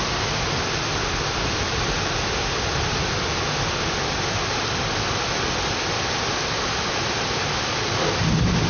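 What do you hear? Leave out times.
Heavy thunderstorm rain falling steadily as a constant hiss.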